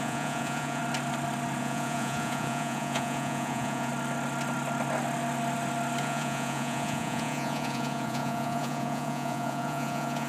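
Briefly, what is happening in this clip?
A tracked anchor-installation rig's engine runs steadily under load while its hydraulic rotary head screws a ground anchor into hard ground.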